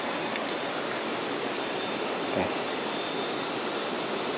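Steady, even outdoor background hiss, with a faint knock about two and a half seconds in.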